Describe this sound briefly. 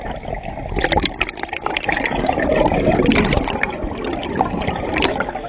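Bubbles from a scuba diver's regulator exhaust gurgling past the mask-mounted camera as the diver breathes out.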